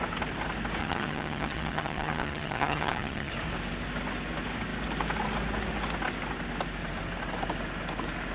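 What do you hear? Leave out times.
Toyota Land Cruiser LJ73 being driven over a rough dirt track, heard from inside the open vehicle: a steady rush of road and wind noise full of small crackles and rattles, over a low engine drone.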